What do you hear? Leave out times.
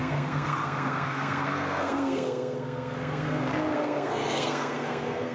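Racing car engines at high revs on track, repeatedly climbing in pitch and dropping at each gear change, with several cars sweeping past.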